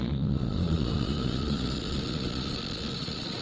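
Rocket in powered ascent, heard from a camera on its body: the motor's burn and rushing air as a steady, loud, low rumble that eases slightly toward the end.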